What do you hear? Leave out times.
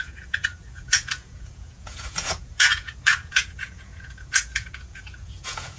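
Rustling and handling of a soft rifle case.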